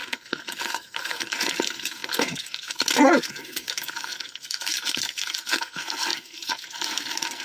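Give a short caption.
Packaging of a small plush toy being worked open by hand: irregular rustling and crackling all through, with a struggle to get it open.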